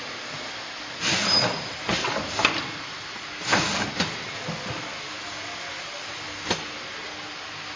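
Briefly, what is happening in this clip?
ZV-720 vertical powder packing machine running, with a steady mechanical hiss and faint hum.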